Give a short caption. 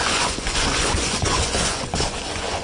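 Packing paper rustling and crinkling as it is handled and unwrapped.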